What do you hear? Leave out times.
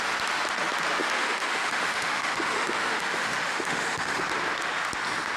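Audience applause in a large hall: many people clapping steadily.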